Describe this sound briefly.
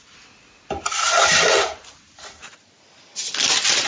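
Baking parchment is unrolled and slid across a stone worktop.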